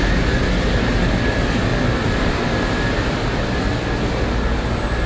Old traditional market, Walking on the first floor of the old market